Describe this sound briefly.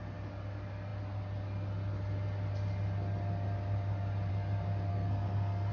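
K+G Wetter MAW D 114 mixing grinder running empty, a steady electric motor hum with a whine on top.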